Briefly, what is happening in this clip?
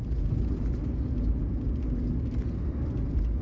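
Steady low rumble of a vehicle travelling along a road: engine, tyre and wind noise, with a few brief knocks and clicks over it.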